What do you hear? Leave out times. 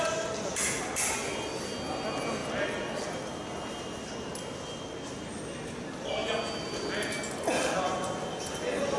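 Large sports-hall ambience with background voices, scattered sharp clicks and several brief high ringing tones.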